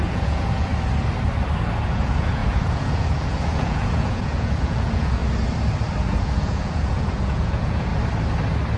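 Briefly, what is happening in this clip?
Bell 407 helicopter on the ground with its main rotor turning and slowly running down.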